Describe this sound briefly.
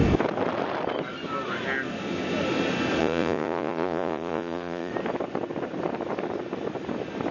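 Murmured passenger voices over a steady low hum inside a submarine cabin.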